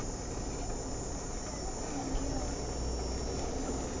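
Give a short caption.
Polar-bear art car rolling slowly closer over concrete.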